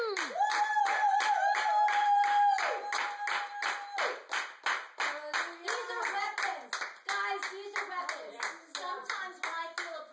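Hands clapping in a brisk, steady rhythm, about three claps a second. Over it a woman's voice whoops up and down at the start, then holds one long high note for about three seconds, and excited voices talk and call out in the second half.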